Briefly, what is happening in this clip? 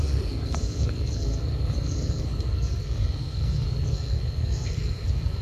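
Insects calling.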